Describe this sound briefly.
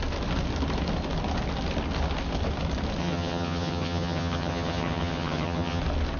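Fishing boat's engine running steadily as a low hum, under a constant rushing noise of wind and water.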